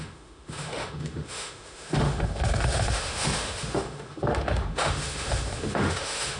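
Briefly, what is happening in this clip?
Handling noises indoors.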